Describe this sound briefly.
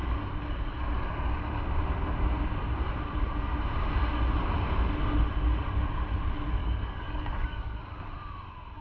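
Motorcycle engine running while riding, over wind and road noise.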